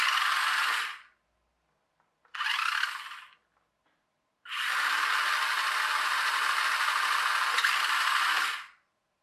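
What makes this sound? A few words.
RC car motor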